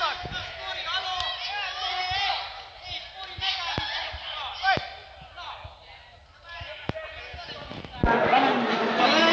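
Sharp slaps and thumps from grapplers on a wrestling mat, four spaced through the stretch, the last and loudest a deep thump near the end, over voices in a large hall that grow louder after it.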